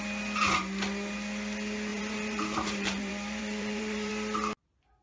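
Electric juicer motor running with a steady hum while vegetable pieces are pressed down into it, with a few short crunches as they are shredded. The motor switches off suddenly about a second before the end.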